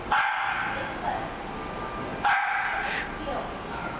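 A dog barks twice, two short sharp barks about two seconds apart.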